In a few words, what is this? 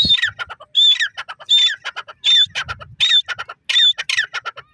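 francolin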